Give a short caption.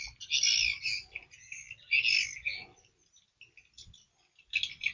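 Small birds chirping in short, repeated high-pitched bursts.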